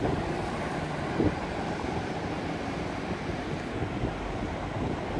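Steady city street traffic noise, a low rumble of passing cars, with wind buffeting the microphone.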